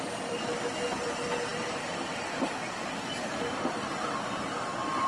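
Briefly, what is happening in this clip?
Ffestiniog Railway narrow-gauge steam train.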